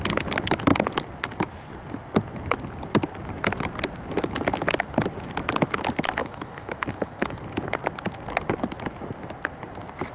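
Scattered light taps and clicks at irregular intervals, over a faint steady hiss.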